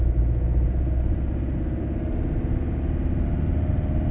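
Engine and road noise heard from inside the cab of a 1996 Auto-Trail Scout motorhome driving on a wet road, a steady low rumble.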